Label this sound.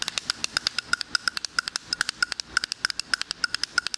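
jar lid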